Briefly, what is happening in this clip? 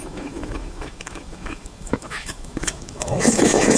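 Close-miked wet chewing and mouth sounds from someone eating a soft cream-covered cake with chewy tapioca pearls, with small spoon clicks.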